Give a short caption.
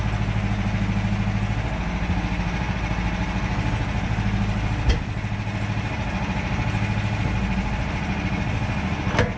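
Woodland Mills HM130 portable bandsaw mill running steadily, its gas engine driving the band blade through a red pine log, with a few sharp clicks along the way.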